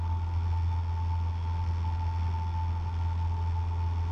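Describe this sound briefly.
Cessna 150J's Continental O-200 four-cylinder engine and propeller running steadily in flight, heard from inside the cabin, with a steady high whine over the low drone.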